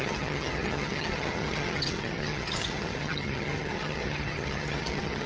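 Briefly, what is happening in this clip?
Steady hiss of heavy rain falling on a car roof, with scattered sharp clicks of close-up chewing as sushi is eaten.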